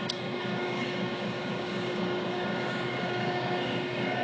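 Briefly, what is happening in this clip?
Hydraulic power unit of a 1995 Niagara 350-ton press brake running idle.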